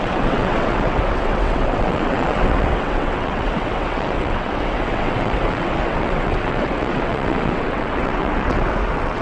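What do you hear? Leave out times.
Surf washing onto a beach, a steady hiss of waves.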